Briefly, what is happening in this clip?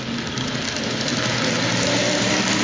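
Model railroad freight train running on layout track: steady running noise from the diesel locomotive and cars.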